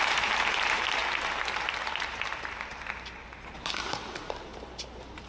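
Arena crowd cheering and applause dying away, then sharp racket strikes on a badminton shuttlecock, the loudest about three and a half seconds in.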